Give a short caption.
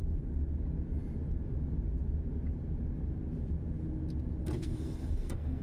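Steady in-cabin road and engine noise of a car driving at low city speed.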